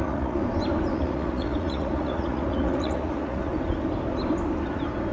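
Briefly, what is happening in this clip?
A steady rushing outdoor noise with a low rumble for most of the first two-thirds. After a brief cut, small birds chirp repeatedly in short, high, falling calls over a quieter background.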